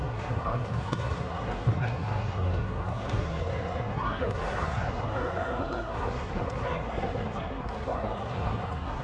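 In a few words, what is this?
badminton racket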